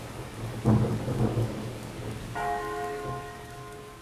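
Thunderstorm sound: low rumbling thunder over rain, with a loud rumble about a second in. A single bell-like chime rings out about two and a half seconds in, its higher tones dying away first, while the whole fades out.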